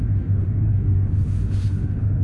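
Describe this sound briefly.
Steady low rumble of a moving minibus heard from inside the cabin: engine and road noise.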